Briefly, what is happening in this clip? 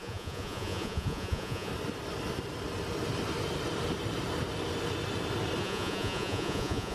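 A 2003 Dodge 1500's 5.7 Hemi V8 idling steadily, heard up close under the open hood.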